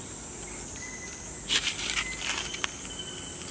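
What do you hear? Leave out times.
A steady high-pitched insect chorus that slowly wavers in pitch.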